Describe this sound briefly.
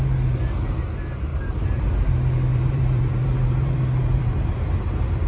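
Car driving on a snow-covered street, heard from inside the cabin: a steady low rumble of engine and tyres.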